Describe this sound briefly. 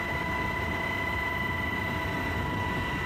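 UH-60 Black Hawk helicopter heard from inside the cabin: a steady high turbine whine over a deep rotor and engine rumble.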